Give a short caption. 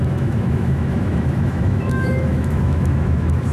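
Inside a moving Tatra T3 tram car: a loud, steady low rumble of the wheels and running gear on the rails.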